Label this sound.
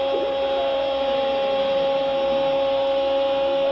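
commentator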